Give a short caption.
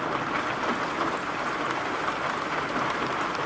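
Steady rain falling: an even hiss with a fine patter of individual drops.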